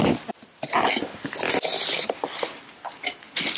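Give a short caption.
A cardboard shoe box being opened by hand.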